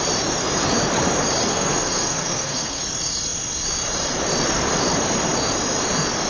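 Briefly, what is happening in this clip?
Crickets chirping steadily over ocean surf washing onto a sandy beach, the surf swelling and easing slowly.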